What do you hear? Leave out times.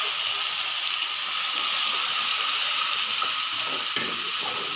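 Wet masala paste hitting hot oil in a kadai and sizzling loudly.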